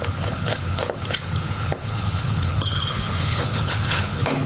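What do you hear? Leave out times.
A small screwdriver turning out laptop hinge screws, with scattered light clicks and clinks of the tool and tiny metal screws.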